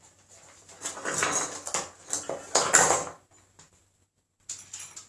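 Clinking and rattling of metal swing-top bottle-cap wire bails and stoppers against a plastic tray and a glass wine bottle as they are handled. The clatter is loudest in a busy stretch through the middle.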